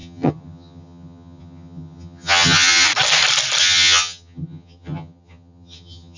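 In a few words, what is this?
power tool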